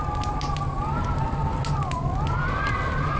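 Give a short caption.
Wood fire burning in a fireplace.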